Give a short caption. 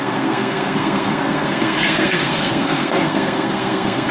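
Greens stir-frying in a wok over a gas burner.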